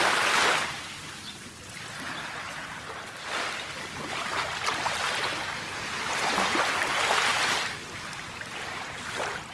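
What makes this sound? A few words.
sea waves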